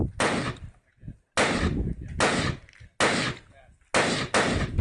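AR-15 carbine firing single shots, about eight in all, at a steady pace that quickens near the end, each crack followed by a short ringing tail.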